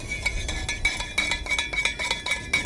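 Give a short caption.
A spoon stirring milk and sugar into coffee in a titanium double-wall mug.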